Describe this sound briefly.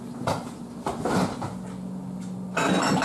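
Someone rummaging in a kitchen for a jar: scattered knocks and clinks of dishes and containers.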